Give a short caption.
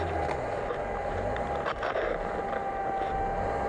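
Lada Niva engine running at low, steady revs as the SUV crawls over a log, with a steady whine over the engine. A few sharp knocks and cracks come through.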